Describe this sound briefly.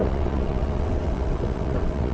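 Running sound inside a Hankyu 8000 series electric train at speed: steady wheel-and-rail rumble with a faint tone that slowly falls in pitch.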